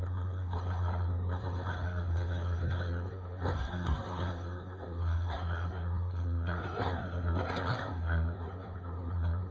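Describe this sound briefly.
Caterpillar tracked excavator's diesel engine running steadily while its bucket tears into a house's wall.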